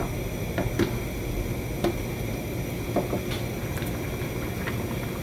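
Diced papaya simmering in a pan of water: a faint steady bubbling, with a few small clicks and taps as a silicone spoon stirs and turns the pieces.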